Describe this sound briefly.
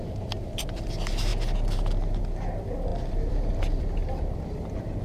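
Steady low drone of a passenger ferry's engines heard inside the ship, with scattered sharp clicks and knocks.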